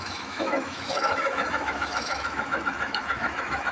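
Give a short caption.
Wood lathe running while a hand chisel cuts a groove into the spinning wooden spindle.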